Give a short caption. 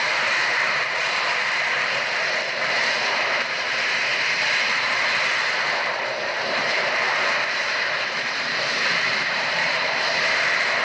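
Harrier jump jet hovering, its Pegasus vectored-thrust turbofan running with a loud, steady rushing noise and a thin high whine on top.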